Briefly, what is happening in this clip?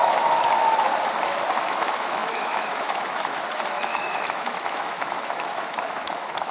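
Arena crowd applauding.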